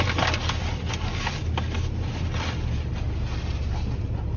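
Steady low hum of an idling car heard inside the cabin, with crackling paper napkin and food wrapper rustling over the first few seconds, then thinning out.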